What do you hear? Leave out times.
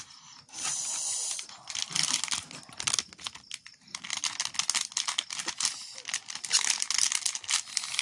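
Plastic snack bag crinkling and rustling as it is handled, in repeated bursts.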